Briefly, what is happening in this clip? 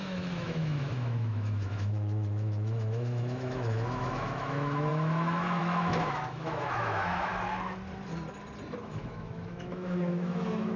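Racing MG F's four-cylinder engine heard from inside the cabin, revving up and dropping away again and again through gear changes and lifts, with tyres squealing and skidding in places.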